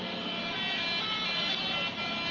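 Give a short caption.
Bus engine running.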